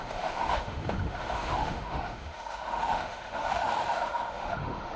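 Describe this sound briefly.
WLtoys 144001 1/14 RC buggy's brushed electric motor and geared drivetrain whining as it drives, heard close from a camera mounted on the car. The whine swells and fades with the throttle and cuts out briefly several times, over a rattling hiss from the tyres and chassis on rough, leaf-covered ground.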